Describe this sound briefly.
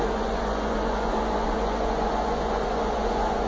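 Steady whooshing room noise with a low hum, like a fan running, unchanging throughout.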